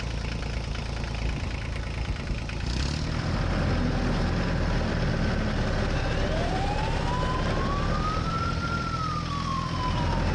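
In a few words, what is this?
siren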